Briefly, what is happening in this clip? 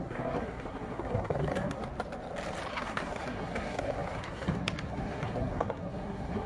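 Skateboard wheels rolling over stone paving, with sharp clacks of the board now and then over a steady low rumble.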